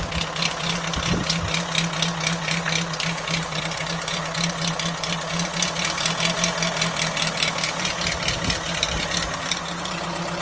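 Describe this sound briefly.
Engine of a 1929 Morris Minor Semi-Sports idling steadily.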